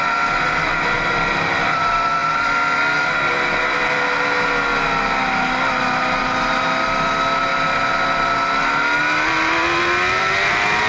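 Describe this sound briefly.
Middleweight superbike engine running hard while the bike is ridden at speed, its pitch sliding down as it slows for corners and climbing again under acceleration.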